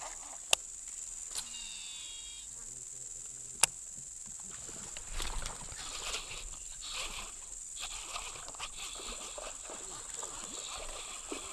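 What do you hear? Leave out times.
Steady high-pitched drone of insects.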